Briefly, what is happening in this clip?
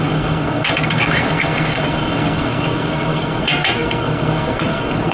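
Chicken cutlets and garlic sizzling in an aluminium sauté pan on a gas burner, over a steady low hum.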